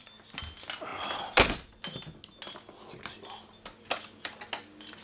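Scattered knocks and clicks from a person moving about and handling things, with one loud thump about a second in.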